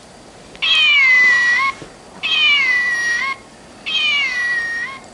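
Button-activated stuffed toy cat playing its recorded meow three times in a row through its small speaker. The three meows are identical, each about a second long, thin and high, falling in pitch with a slight upturn at the end.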